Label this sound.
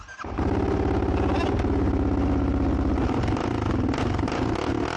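ATV engine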